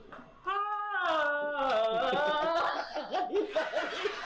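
Men laughing loudly. About a second in, one voice holds a long, drawn-out note that drops in pitch at its end, and choppy laughter follows.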